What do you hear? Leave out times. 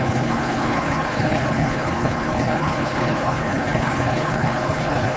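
Kubota compact tractor's diesel engine idling steadily.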